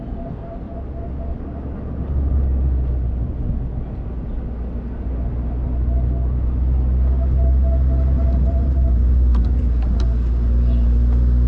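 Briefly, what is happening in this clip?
Street traffic: a nearby motor vehicle's engine gives a low, steady rumble that grows louder.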